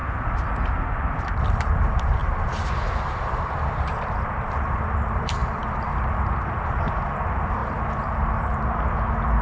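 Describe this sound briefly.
Footsteps and scuffs on a rocky, grassy creek bank, heard as faint scattered clicks over a steady low outdoor rumble.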